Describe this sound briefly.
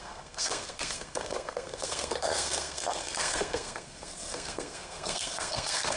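Cardboard product box being handled and opened: the inner box slid out of its printed sleeve and its lid lifted.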